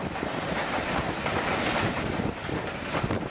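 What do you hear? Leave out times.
Wind buffeting the microphone over the running noise of a steam-hauled train drifting down a gradient, with steady rumble and irregular knocks from the wheels and coaches on the track.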